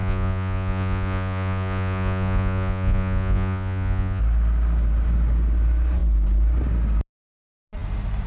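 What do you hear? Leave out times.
Bulldozer's diesel engine running steadily, heard from inside its cab.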